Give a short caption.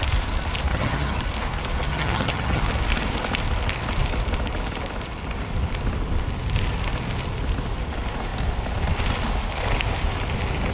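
Wind buffeting a bicycle-mounted camera's microphone over steady crackling tyre noise from riding the trail.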